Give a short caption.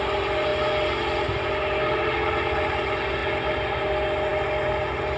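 New Holland 8060 combine harvester running steadily while harvesting rice, a continuous engine drone with a steady mechanical whine from the threshing machinery.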